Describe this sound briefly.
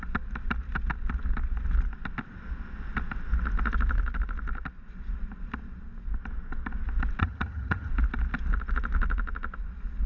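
Mountain bike descending rough dirt singletrack at speed: a steady wind rumble on the action camera's microphone, with the bike's constant rattling and many sharp knocks as it runs over bumps.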